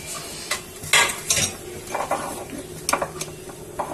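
Steel kitchenware clinking: a handful of sharp metal knocks, the loudest about a second in, over a faint steady hum.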